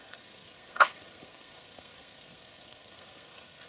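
A single brief, sharp sound about a second in, over otherwise quiet room tone.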